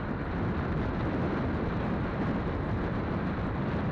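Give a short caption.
Steady, loud rumble of riding a motorcycle at speed: wind buffeting the microphone, with the motorcycle's engine and tyre noise underneath.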